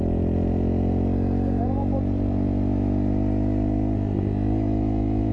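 Honda CRF230F dirt bike's air-cooled single-cylinder four-stroke engine running at a steady speed while the bike is ridden, heard from on the bike.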